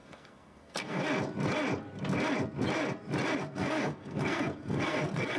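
John Deere tractor's diesel engine cranked by its starter in cold weather, turning over slowly with a rhythmic chug about twice a second from about half a second in, and not catching. The owner puts the slow cranking down to the new battery not having been charged.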